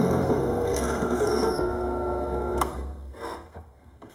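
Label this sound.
drill press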